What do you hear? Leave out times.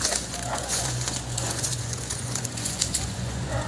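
Debris being shifted during a search: irregular crunching, cracking and clattering, with several sharper knocks throughout.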